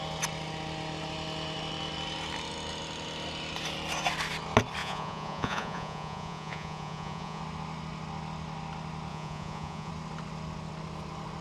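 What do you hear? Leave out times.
Scattered clicks and clanks of hand tools and small metal parts as a scooter's belt guard and its nuts, washers and spacers are put back on, over a steady mechanical hum.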